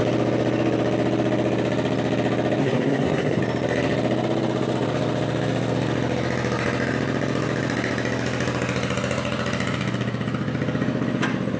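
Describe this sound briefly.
Sears Suburban garden tractor engine running as the tractor pushes dirt with its front blade, a steady, rapidly pulsing engine note.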